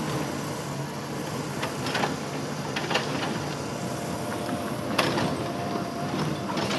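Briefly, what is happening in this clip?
Hitachi Zaxis 200-5G excavator's diesel engine running steadily under hydraulic load as the steel bucket digs into rocky rubble, with frequent irregular clanks and knocks of bucket against stone.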